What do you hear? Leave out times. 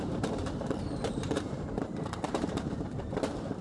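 A shop's stock of firecrackers and fireworks going off together in a burning store: a dense, continuous crackle of many small bangs, unbroken throughout.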